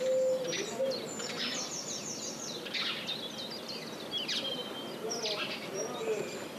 Chemin des Ronferons, Merville-Franceville-Plage, France - Birds during the pandemic
From the window, birds during the covid-19 pandemic, Zoom H6 & Rode NTG4+
France métropolitaine, France, 20 April 2020